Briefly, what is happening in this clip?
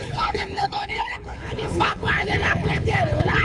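Several people talking over one another outdoors, in a language the recogniser does not transcribe, over steady low street noise.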